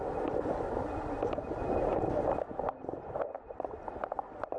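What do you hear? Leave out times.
Muffled, rushing stream water picked up by a submerged camera, with many sharp clicks and knocks scattered through it.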